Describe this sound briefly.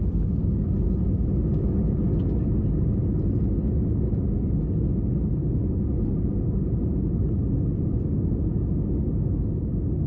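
Airbus A320 landing rollout heard from inside the cabin.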